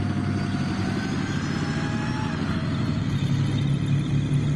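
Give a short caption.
Heavy vehicle engine running.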